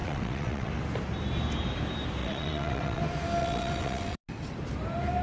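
Wind rumbling on the microphone, with a distant steady tone sounding twice in the second half, each time for about a second and a half.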